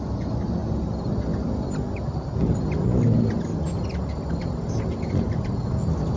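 Ruby-throated hummingbirds at a feeder: a low wing hum that swells about three seconds in as one hovers close, with many short, high chip calls scattered throughout, thickest in the second half.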